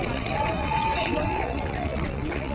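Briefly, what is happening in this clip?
Several people talking at once, their voices overlapping in unbroken chatter.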